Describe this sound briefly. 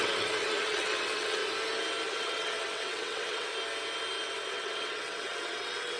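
Electric mixer grinder running, its blades grinding garlic, ginger, green chillies, coconut and cardamom with no water yet in the steel jar.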